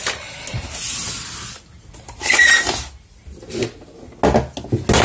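Handling noises of items being picked up and moved about on a desk: a short rustle, then a few sharp knocks near the end, the loudest of them about five seconds in.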